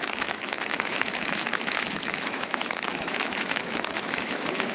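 Rain falling steadily, a dense patter of drops.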